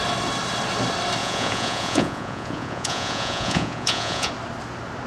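Hoist winch of a small boat crane running with a steady motor hum, strongest for the first two seconds and then easing, while a slung skiff is lifted. A few sharp knocks and clanks come about two, three and four seconds in.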